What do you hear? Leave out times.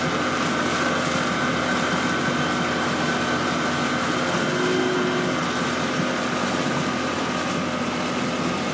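A boat's engine running steadily while under way.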